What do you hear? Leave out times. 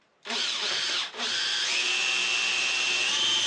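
Cordless drill-driver running into the plywood wall lining of a van.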